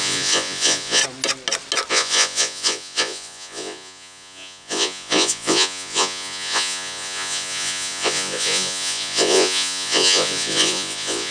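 Metal ladle clinking and scraping against a metal kadai as fried rice is stirred: a quick run of clinks for about three seconds, a short near-silent gap around four seconds, then sparser clinks.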